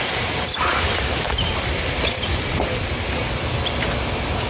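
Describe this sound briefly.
Wind buffeting the microphone over rippling water by the dock, a steady low rumble.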